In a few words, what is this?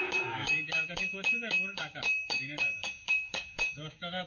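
hammer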